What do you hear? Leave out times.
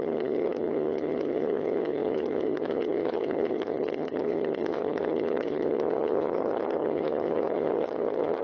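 Bicycle riding on an asphalt road, heard from the bike's own camera: a steady rushing, rolling noise with faint rapid ticks and rattles.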